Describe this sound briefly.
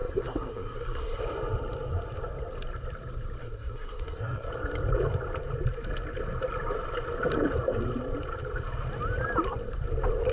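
Underwater ambience recorded by a GoPro just below the surface: a steady muffled rumble with wavering water gurgling and a few faint clicks.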